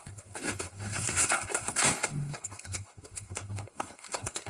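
Plastic blister packs clicking, crinkling and tapping as they are handled and shuffled, with the loudest rustle about one and a half seconds in, over a faint low hum.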